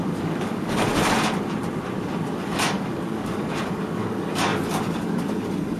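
Car interior noise while driving: steady engine and tyre rumble heard from inside the cabin on a wet road, with three brief swishes.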